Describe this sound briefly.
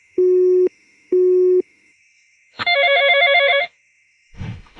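Telephone call sounds: a few clicks.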